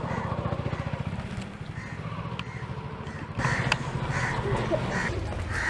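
Crows cawing now and then over a steady low hum, the calls getting louder in the second half.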